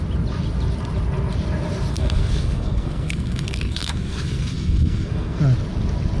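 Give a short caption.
Grass and wet mud rustling and crunching under a hand clearing the mouth of an eel hole.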